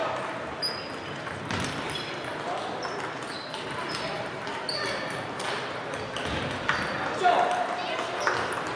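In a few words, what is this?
table tennis ball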